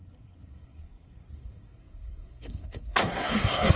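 A couple of light clicks, then about three seconds in a loud machine noise from the Cub Cadet XT1 lawn tractor starts suddenly and keeps going with a fast, even pulse.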